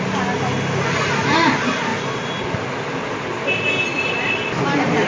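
Outdoor street ambience: steady traffic noise with faint voices in the background and a brief high tone about three seconds in.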